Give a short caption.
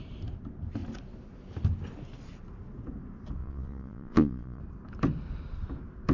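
A few sharp knocks and clunks from hands working a part on a car's steering column, trying to slide it off; it does not slide.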